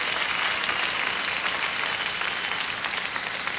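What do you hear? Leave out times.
Audience applauding.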